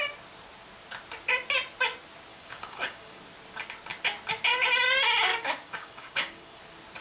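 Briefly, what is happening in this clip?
Domestic cat chattering (cackling): short bursts of clicking, twittering calls.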